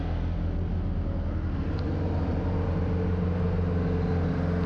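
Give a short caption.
Honda PCX scooter's single-cylinder engine running under way at low speed in traffic.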